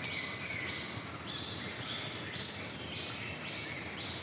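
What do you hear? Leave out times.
Forest insect chorus: a steady, continuous high-pitched shrilling.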